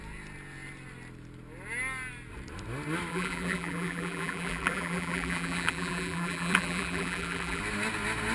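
Snowmobile engine: its pitch sinks at first, then it revs up about one and a half seconds in and keeps running at a fairly steady, slightly wavering pitch.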